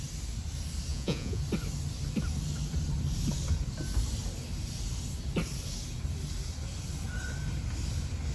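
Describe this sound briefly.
A 15-inch gauge steam locomotive pulling a train of coaches, heard from aboard a coach.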